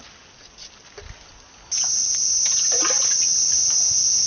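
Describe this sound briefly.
A knife tapping and splitting a green bamboo tube, heard as scattered sharp taps, clicks and cracks. Two loud, steady rasping buzzes are the loudest sounds.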